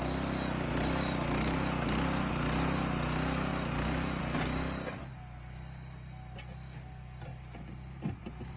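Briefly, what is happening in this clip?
Small engine of a portable mini backhoe running steadily while the hydraulics dig.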